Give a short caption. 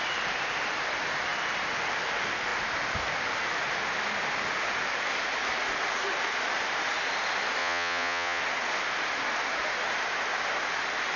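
Audience applauding steadily in a large hall, an even wash of clapping that holds at one level throughout.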